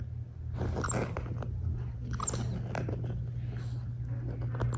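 White-faced capuchin monkey biting and gnawing at the glittery insole of a slipper. It makes faint, scratchy crunches and clicks, with sharper ones about a second in, twice around the middle, and near the end.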